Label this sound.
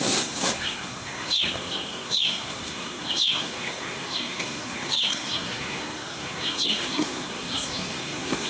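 bird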